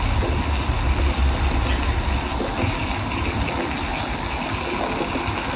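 Back bacon sizzling in a ceramic-coated Jetboil Summit Skillet over a low gas camping-stove flame, a steady frying hiss. A low rumble under it eases about halfway through.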